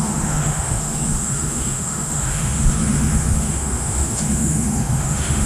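Steady high-pitched insect buzzing from the marsh, with a low rumble under it, like wind or handling on the microphone.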